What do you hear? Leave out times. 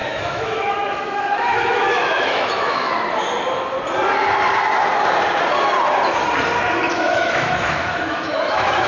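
Live game sound in a gym: a basketball dribbling on the hardwood court amid players' and spectators' voices.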